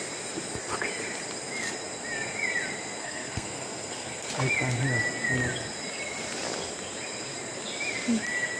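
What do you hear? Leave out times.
Rainforest ambience: a steady high-pitched insect drone.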